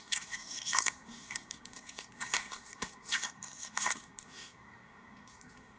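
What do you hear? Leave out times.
Trading card packs being torn open and the cards handled: irregular short rips, crinkles and rustles of wrappers and cards.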